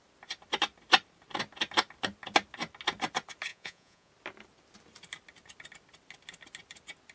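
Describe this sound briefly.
Corner of a hand scraper gouging and scraping pine, digging out resin streaks that would bleed through paint.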